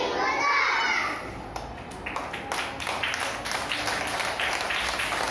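A roomful of children clapping: scattered claps start about two seconds in and fill out into steady applause. Children's voices are heard before the clapping starts.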